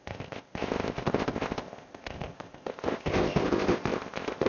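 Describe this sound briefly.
Fireworks display recorded in the open: a dense, rapid run of aerial shell bursts and crackling, almost without pause.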